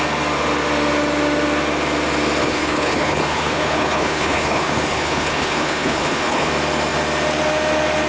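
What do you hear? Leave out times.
Engine of a large crane truck running steadily, a constant mechanical drone with a slight pitch wobble.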